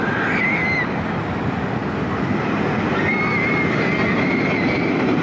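Steady rushing rumble of the X2 steel roller coaster's train running along its track, swelling about three seconds in, with faint high wavering squeals over it.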